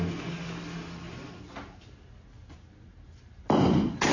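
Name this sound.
ball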